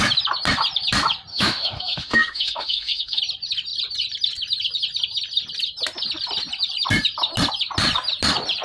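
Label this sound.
hammer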